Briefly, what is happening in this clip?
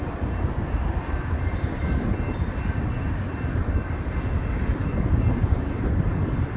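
Double-stack intermodal freight cars rolling past: a steady rumble of steel wheels on rail, with faint thin steady tones above it.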